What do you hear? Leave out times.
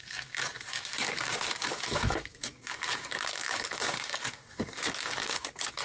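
Clear cellophane bag crinkling in quick, irregular crackles as a small paper milk-carton box is slid into it by hand.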